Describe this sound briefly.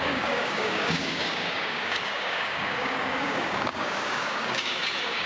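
Ice hockey rink sounds: skates scraping on the ice, sharp clacks of sticks and puck, and players' voices calling out.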